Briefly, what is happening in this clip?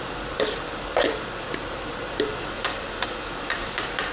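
Utensils knocking and tapping against a large salad bowl while the salad is handled: about ten sharp, irregularly spaced knocks.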